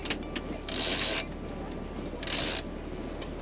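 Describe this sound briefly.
A rope being hauled in around a sailboat's sheet winch: a few ratchet clicks.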